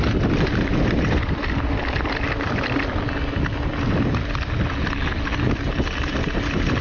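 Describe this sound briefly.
Mountain bike being ridden on a dirt trail: steady tyre and trail rumble with wind buffeting the camera microphone, and light clicking and rattling.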